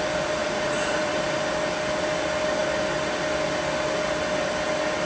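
Steady hiss with a faint, steady hum underneath: the noise floor of a home narration recording (microphone hiss and electrical hum) during a pause in speaking.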